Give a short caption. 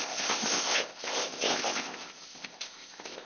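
Dogs nosing at plastic packaging.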